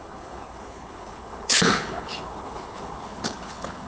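A single sharp crack of an arrow being shot from a bow, a little under two seconds in, followed by a few faint clicks.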